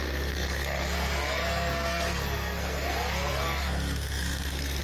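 Stihl MS 250 two-stroke chainsaw limbing a fallen tree. It revs up to full throttle about a second in, holds, and drops back. It revs up again and falls back toward idle a little before the end.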